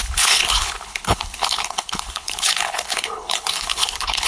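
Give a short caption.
Brown kraft packing paper crinkling and crumpling in irregular bursts as a shipping box is unpacked.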